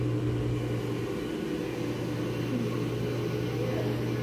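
A steady low mechanical hum from a running machine such as a kitchen appliance or fan, with no distinct knocks or clatters.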